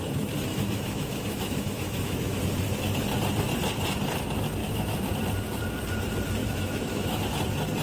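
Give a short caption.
Single-shaft shredder running under load, its toothed rotor grinding textile scraps: a steady, continuous churning noise over a low hum.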